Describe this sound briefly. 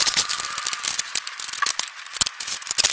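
Protective plastic film being peeled off the clear panels of an IKEA Socker mini greenhouse. Faint handling rustles come first.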